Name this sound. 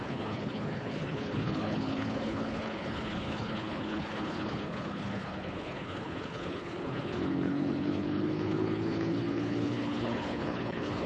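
motorcycle engine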